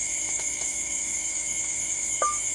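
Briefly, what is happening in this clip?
Wooden pestle pounding in an earthenware mortar.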